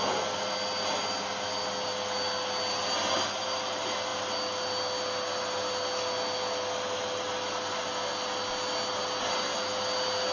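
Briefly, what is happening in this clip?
Vacuum cleaner running steadily with a constant whine, its metal wand's nozzle sucking at a cat's fur and paws.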